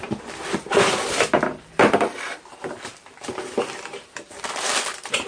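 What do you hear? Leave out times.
Cardboard box and plastic packaging handled as a mirror in a plastic bag is slid out of its box: irregular scraping and rustling with plastic crinkling and a couple of sharper knocks.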